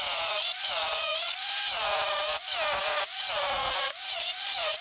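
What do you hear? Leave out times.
Angle grinder running a homemade hammer-chisel attachment.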